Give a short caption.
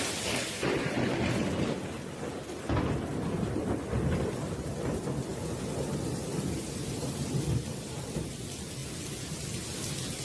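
Heavy rain falling steadily on a wooden deck and trees.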